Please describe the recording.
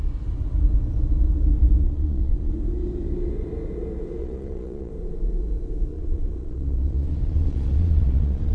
Soundscapes > Other
Here's a wind recording that I made by blowing into my microphone and then applying reverb and stretching to the audio.